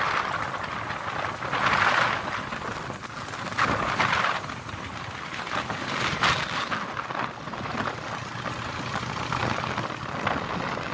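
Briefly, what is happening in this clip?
Motorcycle riding along an unpaved road.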